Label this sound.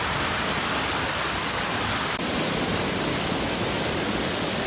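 ambient noise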